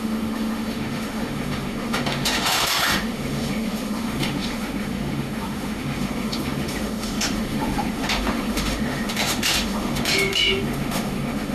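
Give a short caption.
Hard objects clanking and clinking as they are handled.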